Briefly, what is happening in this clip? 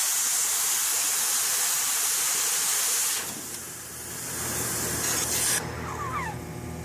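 Multi-torch oxy-fuel cutting machine hissing steadily as its cutting jets burn through thick steel plate.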